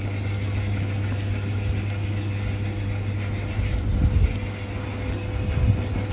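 A steady low mechanical hum with a faint thin tone above it, and a few soft low bumps about three and a half and five and a half seconds in.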